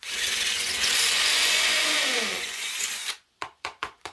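Ryobi cordless drill driver fitted with an 8 mm masonry bit, boring into brick for about three seconds, its motor note falling as it slows and stops. A quick run of sharp taps follows near the end.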